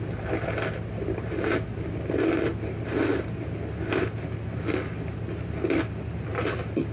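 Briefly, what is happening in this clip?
Close-up chewing of a mouthful of cornstarch.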